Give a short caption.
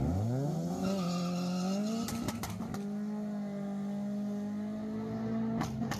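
Four-cylinder drag car launching hard.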